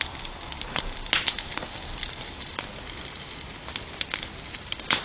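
Scattered sharp clicks and light crackles as a split, roasted deer leg bone is pried apart by hand, bone shards clicking against each other and against a wooden board.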